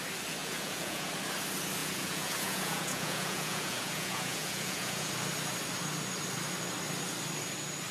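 Steady outdoor background noise: an even rushing hiss over a low hum, with a faint thin high-pitched tone running through it.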